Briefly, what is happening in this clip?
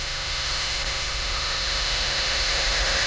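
Steady road and wind noise from a motorcycle being ridden along a street, picked up by a camera mounted on the bike.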